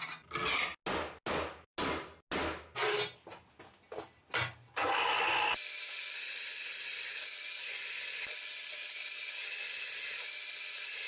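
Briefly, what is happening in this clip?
A steel scriber scratching a line on sheet steel in quick back-and-forth strokes.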